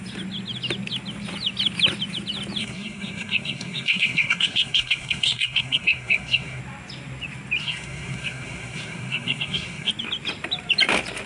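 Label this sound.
chicken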